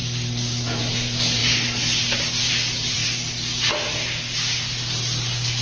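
Shower running unattended, a steady spray hiss, over a low steady hum. A soft knock comes about three and a half seconds in.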